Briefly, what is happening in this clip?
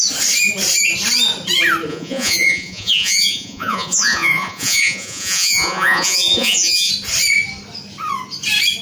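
A caged male samyong singing vigorously: a long run of rapid, varied chirps and quick up-and-down whistled notes, broken by a few short pauses.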